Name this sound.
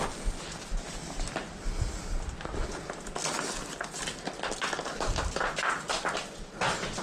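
footsteps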